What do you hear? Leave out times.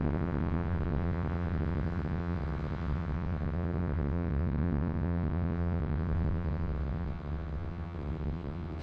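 Jet noise from an Airbus A330 MRTT Voyager's two Rolls-Royce Trent 772B turbofans at takeoff thrust as the tanker climbs away.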